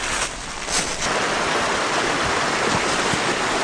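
Mountain stream rushing in a steady hiss of running water, which comes up about a second in.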